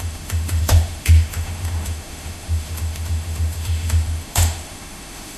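Typing on a computer keyboard: a run of keystrokes over about four and a half seconds, ending with one louder click a little after four and a half seconds in as the login is submitted.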